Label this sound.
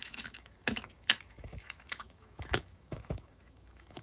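cat eating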